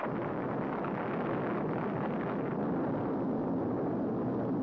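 A loud, steady rushing noise without pitch. Just after it starts it shifts from a higher hiss to a fuller, deeper rush, and it holds level throughout.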